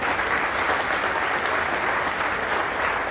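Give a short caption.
Audience applauding: a steady round of clapping that starts at once and holds through.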